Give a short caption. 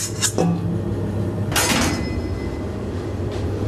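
Diced carrots and onions being stirred in a large stainless steel stock pot, a metal utensil scraping and clattering against the pot with a run of sharp clicks.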